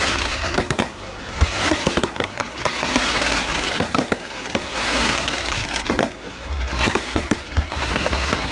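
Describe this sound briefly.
Fireworks going off in quick succession.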